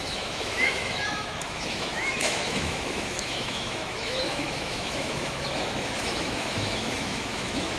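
Swimmers splashing through the water of an outdoor pool as a steady wash of noise, with a few short high chirps about one and two seconds in.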